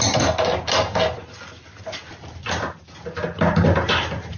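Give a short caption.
Chrome escutcheon plates and angle stop valves being fitted by hand onto copper stub-out pipes: scattered metal clicks and knocks.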